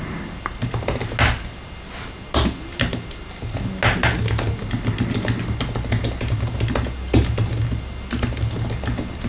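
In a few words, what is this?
computer keyboard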